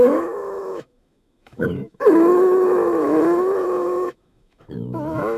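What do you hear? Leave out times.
Wild boar calling: a run of about five drawn-out, pitched calls that waver up and down.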